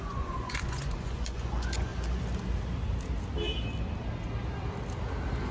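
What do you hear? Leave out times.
Steady low rumble of road traffic.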